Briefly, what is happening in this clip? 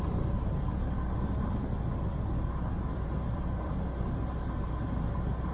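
Steady vehicle running noise: an even low rumble with a faint steady whine, unchanging throughout.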